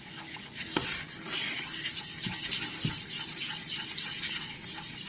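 A utensil stirring praline sauce (melted butter, brown sugar and cream) in a stainless steel saucepan, scraping quickly and continuously against the pan.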